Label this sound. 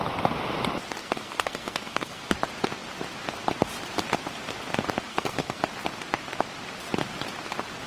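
rain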